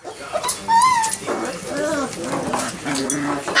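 Dogs whining: a high whine that rises and falls about a second in, then several shorter, lower whines.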